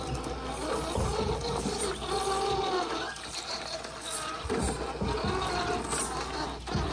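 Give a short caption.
Scale RC rock crawler's small electric motor and gearbox whining faintly as it climbs over granite, the pitch rising and falling with the throttle, with a few knocks as the tyres and chassis meet the rock.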